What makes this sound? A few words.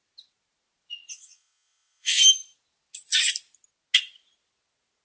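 grackle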